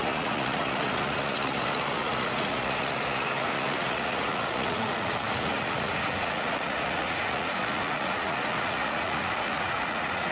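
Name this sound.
ocean surf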